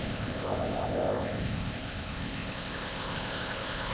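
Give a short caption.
Pressure washer spraying water onto a car, a steady hiss.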